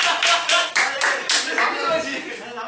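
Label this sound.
clapping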